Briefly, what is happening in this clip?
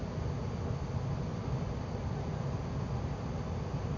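Gas furnace running in heating mode, burners firing with the blower motor going: a steady low rumble with a hiss over it.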